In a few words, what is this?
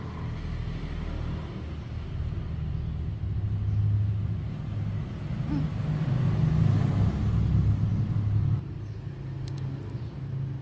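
vehicle engine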